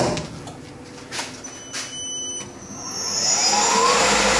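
Tormach PCNC 1100 mill's spindle motor, running with its belt off, started from the control panel: a few clicks at the switches, then the motor spins up with a rising whine that settles about three and a half seconds in into a loud, steady high whine at about 4,000 RPM.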